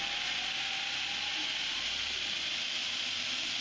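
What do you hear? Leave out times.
Belt grinder running with no work on it while a water-cooling jet wets the moving belt: a steady rushing hiss.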